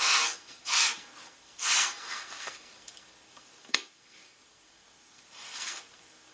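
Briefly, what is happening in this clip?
Short puffs of breath blown through a drinking straw onto wet watercolour paint.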